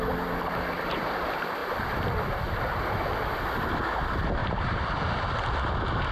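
Waterfall pouring into a rock pool, heard close up from water level: a loud, steady rush of falling and splashing water. The sound dulls slightly about halfway through as spray hits the camera.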